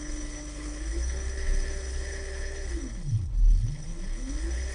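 Commutator lathe's small electric drive motor spinning an RC motor armature with a steady whine. About two and a half seconds in it winds down to a stop, then spins back up and settles into a steady run near the end.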